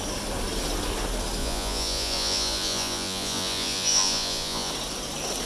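Steady hissing background noise with a low hum. A thinner, higher hiss rises over it for a few seconds in the middle.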